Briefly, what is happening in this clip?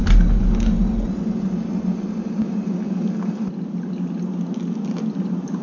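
Hot water poured from a glass kettle into a pour-over coffee dripper on a stainless steel tumbler, over a steady low hum. A few clicks and knocks come through.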